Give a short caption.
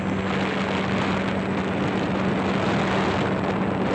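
Speedboat engine running steadily while the boat is underway: a constant, unchanging hum under a thick rush of noise, with wind buffeting the microphone.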